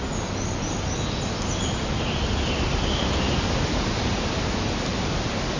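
Outdoor spring ambience: a steady low rush of soft wind, with a small bird's thin, very high calls over it, a quick twitter at the start, then single short falling notes about two seconds in and again about four and a half seconds in.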